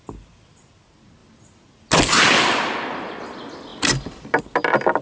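A single shot from a Winchester 1866 Yellow Boy lever-action rifle firing a 250-grain .45 Colt handload, about two seconds in, with its report echoing away over about two seconds. A run of sharp metallic clicks and clacks follows as the lever is worked to eject and chamber a round.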